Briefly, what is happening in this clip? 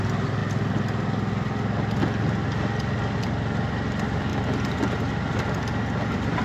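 Steady engine and road noise heard from inside a moving auto-rickshaw.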